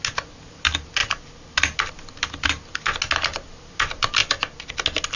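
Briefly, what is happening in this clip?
Steady typing on an X-Bows Knight ergonomic mechanical keyboard with Gateron Optical Silent Silver switches, set on a bare desk: a quick run of key clicks with a few brief pauses.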